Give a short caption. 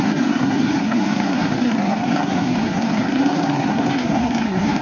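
Lifted Ford pickup mud truck's engine revving hard through the mud bog, its pitch rising and falling repeatedly as the driver works the throttle.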